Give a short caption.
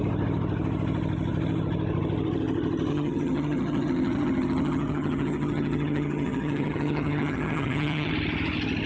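Aprilia RSV4 1000's V4 engine idling steadily through an aftermarket Race Tech exhaust.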